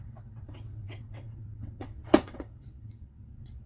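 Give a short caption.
Scattered clicks and metallic clinks of hands and hand tools working among the hoses and lines of an engine bay.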